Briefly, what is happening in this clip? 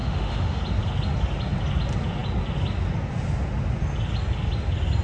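Forest ambience: a steady low rumble.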